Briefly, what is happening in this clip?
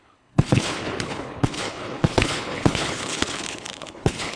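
Fireworks display.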